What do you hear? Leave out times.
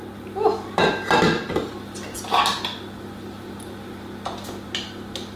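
Metal utensils clinking and knocking against a KitchenAid stand mixer's stainless steel bowl as the tilted-up paddle and a metal spoon are handled. A handful of separate knocks.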